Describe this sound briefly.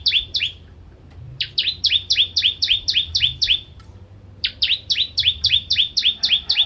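Caged prinia singing loudly.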